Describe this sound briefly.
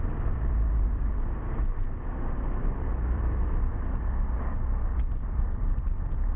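Car driving along a road: a steady, loud rumble of engine and tyre noise, heaviest in the low bass.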